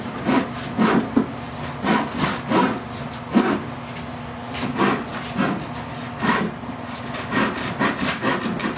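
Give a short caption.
Hand saw crosscutting a birch board in quick, steady back-and-forth strokes.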